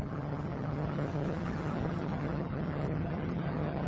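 Steady rumbling roar of the ascending Space Shuttle's rocket engines, far off and carried on the launch broadcast's audio, with no distinct events.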